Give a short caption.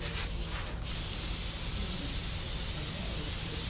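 Gravity-feed compressed-air spray gun hissing as it sprays primer at full trigger.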